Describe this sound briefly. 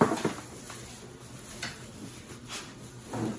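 A pit bull noses into a thin plastic shopping bag: the bag crinkles and rustles together with the dog's snuffling.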